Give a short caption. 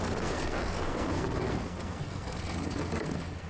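Pickup truck running and dragging a pull plow across snow-covered pavement.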